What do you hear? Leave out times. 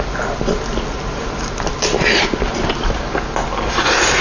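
Close-miked biting and chewing of Korean-style fried whole chicken: irregular crisp crunches and wet mouth clicks.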